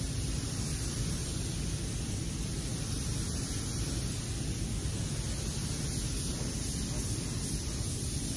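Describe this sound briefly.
Tuba TH101AG gravity-feed spray gun hissing steadily as it lays clear coat onto a bumper.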